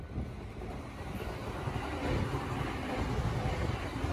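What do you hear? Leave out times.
A yellow-striped JR Chūō-Sōbu Line local electric commuter train approaching and passing through a level crossing.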